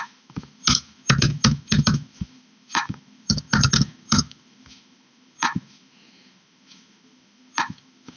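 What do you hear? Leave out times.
Computer keyboard keys being typed in short irregular bursts of clicks with pauses between.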